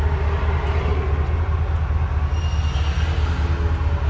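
1962 Ford Galaxie 500's engine idling, a steady low rumble heard from inside the cabin.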